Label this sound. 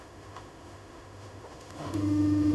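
hum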